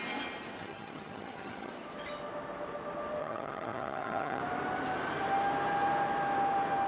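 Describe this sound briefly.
Freight wagons rolling slowly over yard track, with repeated clanks and high-pitched wheel squeals.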